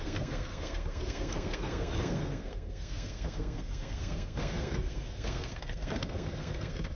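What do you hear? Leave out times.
Plastic rubbish bags and packaging rustling and crinkling, with small knocks, as gloved hands rummage through a full dumpster.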